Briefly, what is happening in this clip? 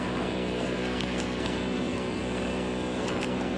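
Two-stroke gas chainsaw held at steady high revs, cutting through a palm trunk.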